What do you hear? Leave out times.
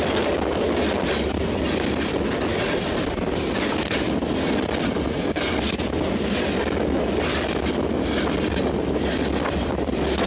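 Freight train of covered hopper cars rolling past: steel wheels on rail, a loud steady rumble with a continual run of sharp clicks.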